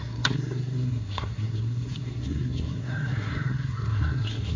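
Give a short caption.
A few sharp clicks of a knife cutting catfish on a wooden board, over a steady low pulsing rumble.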